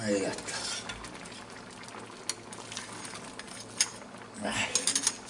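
A metal mesh strainer and ladle clink and scrape against a pan of simmering fish broth, with a steady low bubbling underneath. Sharp metallic clicks come now and then, bunching into a quick run of clinks near the end.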